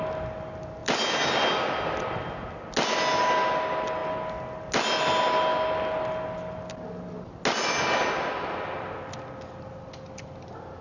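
Four shots from a Kimber K6s DCR 2-inch .357 Magnum revolver, two to three seconds apart. Each shot is followed by the ring of a struck steel target that fades slowly, and the ring's pitch changes from shot to shot as different plates are hit.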